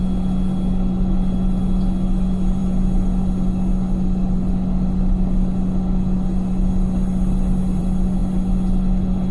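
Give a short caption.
Indesit front-loading washing machine's drum spinning at a steady speed in the spin after the first rinse, with a steady motor hum over the rumble of the drum.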